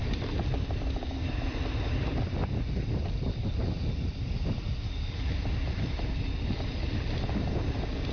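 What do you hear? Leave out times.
Steady wind rush on the camera microphone with the rumble of mountain-bike tyres rolling fast over a dirt trail.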